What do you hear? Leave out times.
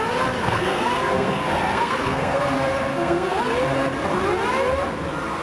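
Mazda RX-7 drift car's rotary engine revving hard during donuts with its rear tyres spinning and smoking.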